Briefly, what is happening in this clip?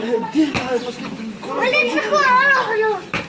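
Children's voices calling out.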